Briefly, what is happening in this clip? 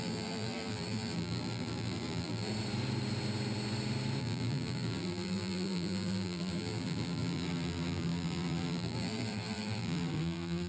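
FPV model aircraft's electric motors and propellers running, heard through the onboard camera; the pitch rises and falls with the throttle.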